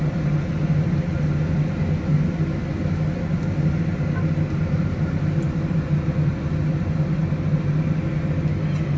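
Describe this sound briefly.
Puris frying in hot oil in a kadhai.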